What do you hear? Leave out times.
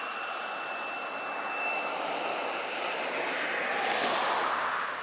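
Road traffic at night: cars passing one after another, each a swelling and fading rush of engine and tyre noise.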